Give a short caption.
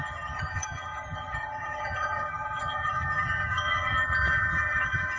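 Tubular metal wind chimes ringing, many long tones overlapping and sustaining.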